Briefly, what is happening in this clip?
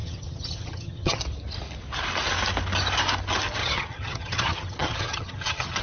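Rustling of vine leaves and paper fruit bags as long beans are picked by hand from a trellis.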